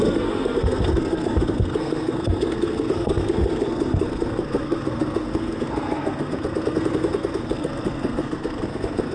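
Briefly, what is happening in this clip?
Dirt bike engine running at low speed through a rocky creek bed, with several short bursts of throttle where the engine pitch rises and falls.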